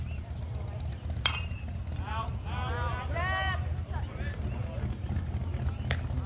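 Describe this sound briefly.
Voices shouting and calling out in short bursts around a baseball field, over a steady low rumble.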